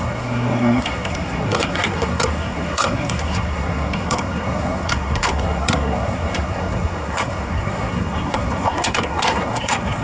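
Scattered sharp metallic clicks and clinks of a wrench and loose metal parts as pieces are taken off a piston pump, over a steady low rumble.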